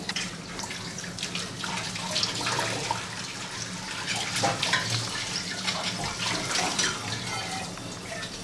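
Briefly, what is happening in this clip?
Tap water running into a stainless-steel sink while steel plates, pots and utensils are scrubbed and rinsed, with frequent sharp clanks of metal dishware knocking together.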